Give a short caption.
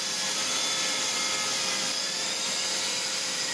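Rotary tool on a flexible shaft grinding old grout out of tile joints, its whine dipping in pitch and recovering several times as the bit bites into the grout, with a vacuum cleaner running steadily alongside to suck up the dust.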